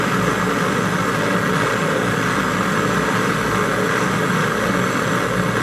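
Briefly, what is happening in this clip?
Handheld canister gas torch burning with a steady rushing hiss, its flame heating the joint while brazing a copper compressor pipe to an iron condenser wire.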